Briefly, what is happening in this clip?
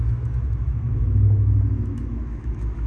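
Lesu RC road roller running as it is driven.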